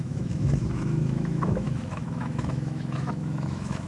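A steady low hum fills the background, with a few faint light taps and rustles of a picture book's pages being handled and turned.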